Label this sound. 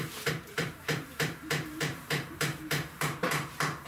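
hammer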